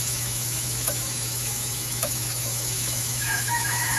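Breaded sardines sizzling steadily in hot oil in a frying pan, with a couple of light clicks from metal tongs. Near the end a brief high tone sounds over the sizzle.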